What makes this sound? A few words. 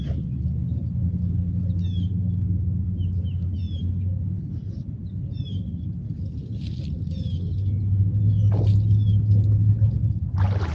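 birds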